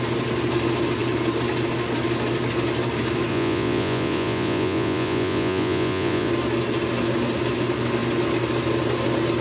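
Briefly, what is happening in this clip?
Metal lathe running steadily with the round bar stock spinning in its chuck, giving an even motor and gear hum with no change in pitch.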